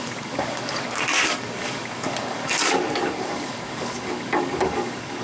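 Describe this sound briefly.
Handling noises: a few short rustles and light clicks as parts and tools are moved.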